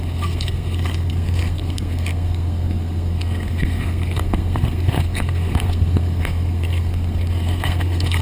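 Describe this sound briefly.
Engine of a Mercedes G320 running at a steady low hum, heard from inside the cabin.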